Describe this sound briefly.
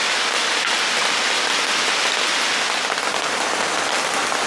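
Steady rain, with many sharp single drops hitting close by.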